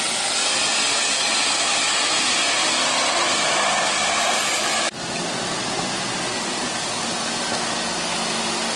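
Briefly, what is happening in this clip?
Pak Mor split-body rear-loader garbage truck working.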